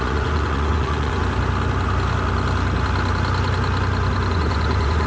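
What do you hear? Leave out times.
Small Komatsu crawler bulldozer's diesel engine running steadily under load as the dozer pushes wet soil with its blade, the engine note shifting a little several times.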